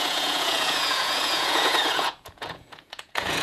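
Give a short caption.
Electric drill boring into a forged mild-steel bar.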